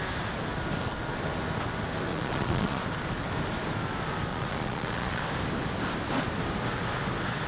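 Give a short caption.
Wind rushing over the onboard camera of an FX-61 Phantom flying wing, with the steady whine of its NTM 2836 brushless motor and 10x5 propeller.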